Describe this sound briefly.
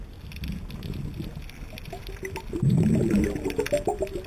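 Muffled water sloshing heard through a GoPro HERO 2's waterproof housing just under the sea surface, rising into louder surges of water noise several times at irregular intervals.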